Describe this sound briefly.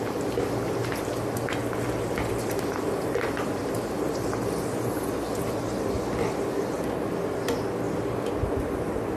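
Rice-flour vadiyalu (sun-dried rice papads) deep-frying in hot oil, sizzling and crackling as they puff up.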